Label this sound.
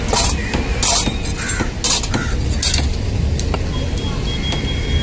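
market ambience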